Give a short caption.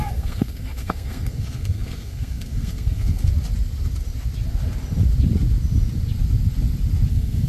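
Ridden horse's hoofbeats on a sand arena.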